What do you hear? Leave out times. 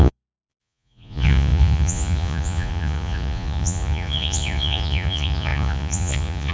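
A steady rushing outdoor noise with a low rumble for most of the first two-thirds. After a brief cut, small birds chirp repeatedly in short, high, falling calls over a quieter background.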